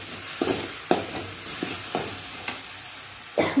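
A steel spoon stirring and scraping tomato-onion masala in a metal kadai, with a scrape against the pan about every half second over the steady sizzle of the frying masala.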